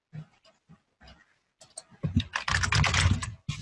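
Typing on a computer keyboard: a few scattered keystrokes, then a quick run of keystrokes a little past halfway through.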